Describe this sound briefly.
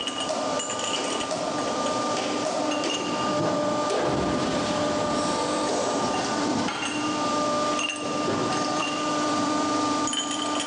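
Metalworking machinery running with a steady humming tone, over frequent sharp metal clanks and clinks of steel parts being struck and handled.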